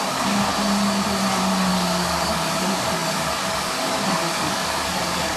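Hand-held hair dryers blowing, two or more at once, a steady whir with a steady hum running through it.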